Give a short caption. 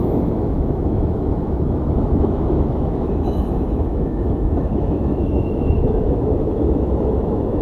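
Freight train rolling across a steel truss railroad bridge: a steady rumble of wheels on rail.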